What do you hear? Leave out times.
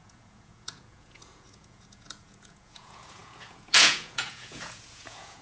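Metal pry tool and tweezers picking at broken glass and adhesive on a tablet frame: scattered light clicks and ticks.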